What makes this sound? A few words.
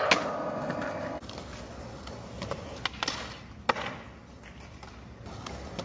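skateboard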